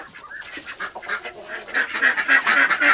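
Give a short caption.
Domestic fowl in a pen calling in two long, loud stretches of rapid honking and cackling.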